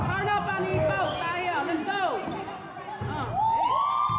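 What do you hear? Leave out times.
Basketball game sounds on a hardwood gym court: the ball bouncing, sneakers squeaking, and voices, echoing in the large hall.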